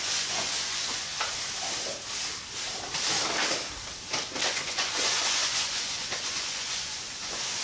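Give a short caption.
Crushed malted barley pouring from a paper bag into the hot water in a cooler mash tun while mashing in: a steady hiss of falling grain, with many short crackles from the crinkling paper bag.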